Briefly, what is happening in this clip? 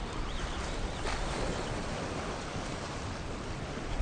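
Surf washing and breaking against the stone blocks of a jetty, with wind buffeting the microphone.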